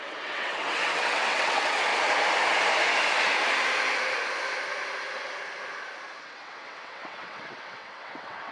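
Great Northern Class 365 electric multiple unit passing on the line, its wheel and rail noise swelling to a peak about two seconds in and fading as it draws away.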